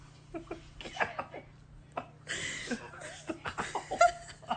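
A person laughing in short, broken bursts, with a breathy gasp about halfway through, over a steady low hum.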